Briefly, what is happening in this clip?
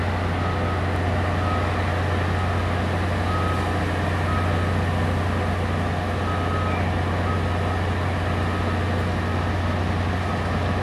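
Tugboat diesel engines running with a steady low drone, and a faint high beep repeating intermittently in the background.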